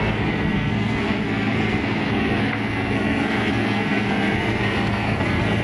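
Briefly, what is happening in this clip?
Sugarcane harvester chopping cane and throwing the billets up its elevator into a wagon, with the tractor pulling the wagon alongside. A loud, steady mechanical din over a constant low engine hum.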